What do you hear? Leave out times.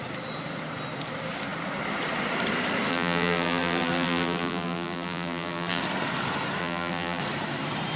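Road traffic going by.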